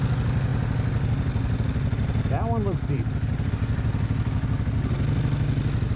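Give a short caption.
Dirt bike engine running steadily at low revs.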